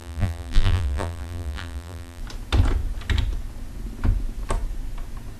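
Computer keyboard keystrokes: about ten faint, irregularly spaced key clicks with short pauses between them.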